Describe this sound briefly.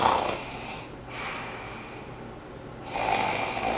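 A person snoring in their sleep.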